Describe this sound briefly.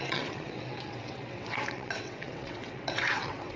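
Metal spoon stirring chicken pieces into a thick yogurt-and-spice marinade in a glass bowl, faint.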